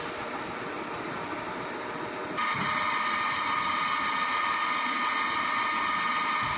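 Automatic wafer cone making machine's press drive running as the cone cores lower into the baking moulds: a steady mechanical hiss that starts suddenly, then grows louder with a steady whine about two and a half seconds in.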